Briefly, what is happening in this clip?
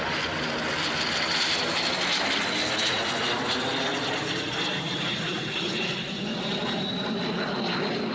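Aero L-39 Albatros jet trainers flying past: the continuous rush of their turbofan engines, with a high whine that bends up and down in pitch as they pass.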